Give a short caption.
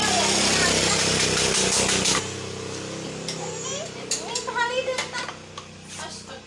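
Young children talking and babbling in the background.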